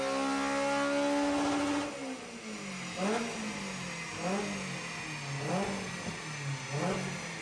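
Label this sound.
car engine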